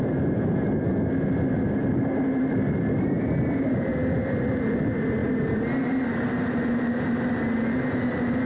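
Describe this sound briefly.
FPV drone's motors and propellers buzzing steadily, picked up by the camera on board, the pitch stepping slightly up and down as the throttle changes.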